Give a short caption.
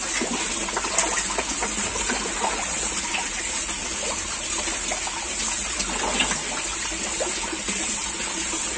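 Koi pond water running steadily, with small splashes and clicks scattered throughout as koi feed at the surface.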